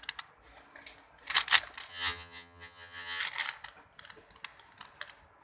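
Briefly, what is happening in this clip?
Plastic 4x4 Rubik's cube being turned by hand.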